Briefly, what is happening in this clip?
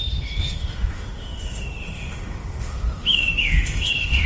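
Several songbirds singing, short chirping phrases repeated one after another throughout.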